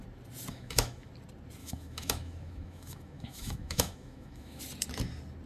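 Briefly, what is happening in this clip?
Magic.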